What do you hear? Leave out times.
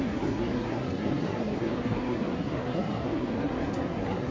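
Large ocean waves breaking in heavy surf: a loud, steady, unbroken wash of noise.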